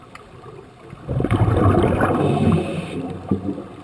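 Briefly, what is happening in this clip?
Scuba regulator exhaust bubbles.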